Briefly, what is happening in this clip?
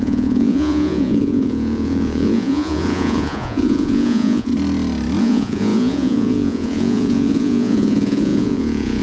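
Two-stroke dirt bike engine under way on rough ground, its pitch rising and falling constantly as the throttle is worked on and off.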